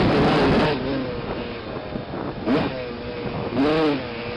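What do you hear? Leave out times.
Dirt bike engine heard close up from the rider's helmet camera, revving hard and running up through the gears.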